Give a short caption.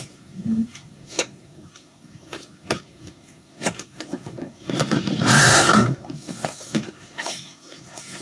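Paper being handled and trimmed for a junk journal page. Scattered light clicks and taps.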